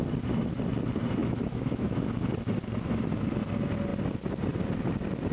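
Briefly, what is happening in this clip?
Triumph America motorcycle's parallel-twin engine running on the road.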